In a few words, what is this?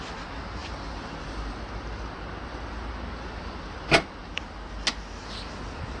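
car tailgate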